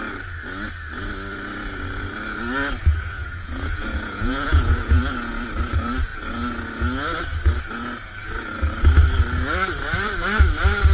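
Motocross bike's engine, heard from the rider's helmet camera while riding a dirt track, revving up and easing off again and again with the throttle, over a heavy low rumble from wind and bumps.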